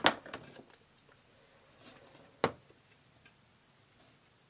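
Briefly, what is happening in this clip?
Small plastic clicks and knocks from a pen and a plastic deli cup being handled on a hard tabletop.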